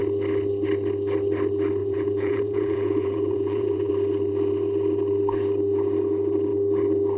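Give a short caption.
Metal lathe running with a steady motor whine and hum while the turning tool cuts a small spinning metal part, adding a scratchy cutting and chip noise and a few faint ticks.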